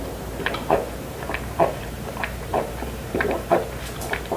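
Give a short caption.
A person gulping down water from a glass jar in one long chug.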